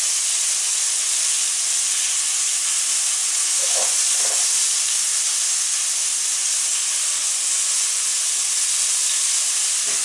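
Minced garlic, green onions and thyme sizzling steadily in hot olive oil in a skillet alongside browned chicken breasts, stirred now and then with a silicone spatula.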